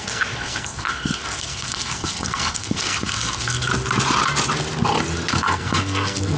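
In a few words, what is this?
dog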